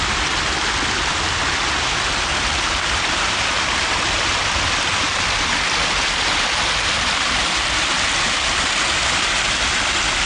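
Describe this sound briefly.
Tidal floodwater from a spring tide rushing over the riverbank and across grass.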